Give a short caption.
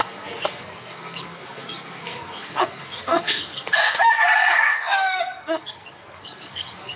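Chicks peeping and a hen clucking as they feed.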